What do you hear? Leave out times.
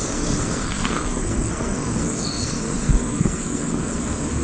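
Cicadas droning steadily in summer woods, a continuous high-pitched buzz, over a low rumble.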